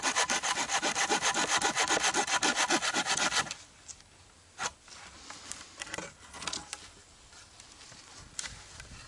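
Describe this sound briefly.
Folding hand saw cutting through a bark-covered branch with fast back-and-forth strokes. The sawing comes in runs.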